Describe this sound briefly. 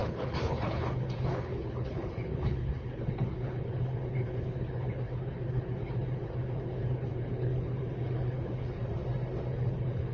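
Express passenger train running at speed, heard from inside the carriage: a steady low rumble and hum.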